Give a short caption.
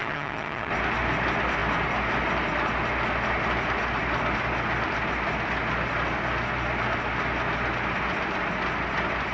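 Fire engines' motors running steadily at the fireground.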